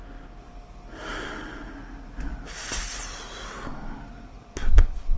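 A man breathing out audibly twice while thinking, then, about four and a half seconds in, a thump followed by a few sharp clicks.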